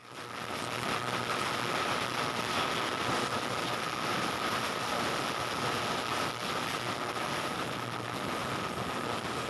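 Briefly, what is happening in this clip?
Ultrasonic cleaning bath switched on and running with a motorcycle throttle body soaking in it.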